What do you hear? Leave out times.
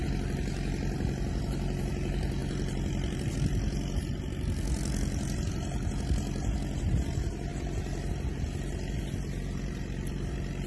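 Engine of the vehicle towing a train of loaded freight sleighs, running steadily under load as the sleighs slide by on snow.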